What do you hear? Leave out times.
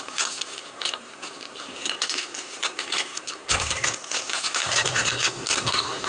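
A glue stick rubbed over folded origami paper while hands press and turn it: a run of small dry taps, scrapes and paper rustles.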